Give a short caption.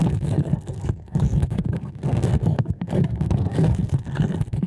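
Muffled underwater rumbling and sloshing of seawater heard through a phone's microphone submerged in the sea, surging and easing irregularly.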